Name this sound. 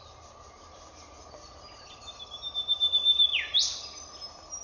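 bird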